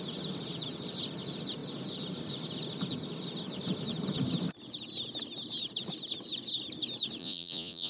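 A crowd of broiler chicks peeping nonstop, many short, high, falling peeps overlapping. A low rumble runs under the first half and stops abruptly about halfway.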